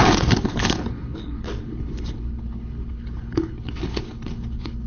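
Shiny plastic wrapper of a Panini Prizm football card pack crinkling loudly as it is torn open in about the first second. After that come faint ticks and rustles as the cards are slid out and handled.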